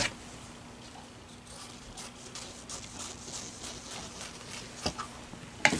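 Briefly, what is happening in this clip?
Scissors cutting through fabric.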